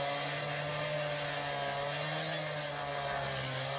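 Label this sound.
engine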